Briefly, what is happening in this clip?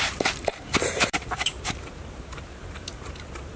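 Wooden pestle pounding chilies and garlic in a mortar.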